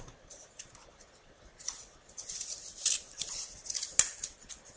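Rustling and scraping of a packaging sheet against the plastic body of a Cooler Master Ergostand laptop cooling pad as it is handled and unwrapped. Scattered small clicks are heard, with one sharp click about four seconds in.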